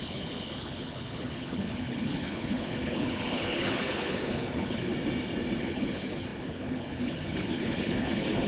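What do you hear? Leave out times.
Class 390 Pendolino electric train pulling away and accelerating past, its wheels rolling on the rails.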